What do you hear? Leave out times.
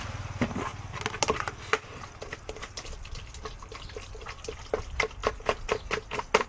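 Metal spoon stirring a thick drink in a plastic cup, a run of quick clinks against the side. Later comes a stretch of rattling and clattering, like ice being scooped.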